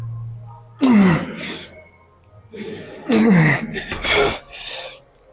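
A man grunting and exhaling hard with effort while straining through a weight-training set: two loud grunts that drop in pitch, about a second and a half and three and a half seconds in, with forceful breaths between and after them.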